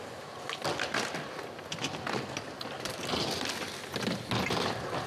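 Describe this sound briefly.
Skateboards on concrete: wheels rolling with a series of sharp clacks of boards popping and landing.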